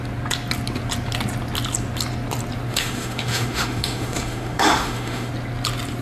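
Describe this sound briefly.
Knife and fork cutting into a roast chicken on a ceramic plate: a run of small irregular clicks and scrapes of metal against the plate.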